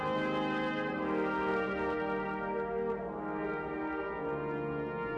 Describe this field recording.
Funeral Celebration of Ladislav Novak, famous stopper of Dukla Praha FC who was big star in 50ies and 60ies and in the silver team at the world cap in Chili.